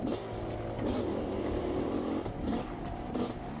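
Two-stroke dirt bike engine running on the trail, revving up and easing off as the rider works the throttle, with wind noise over it.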